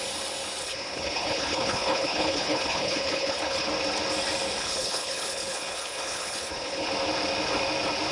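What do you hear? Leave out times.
Belt grinder running a narrow abrasive belt, with a steel knife blade held against it to round the spine and choil.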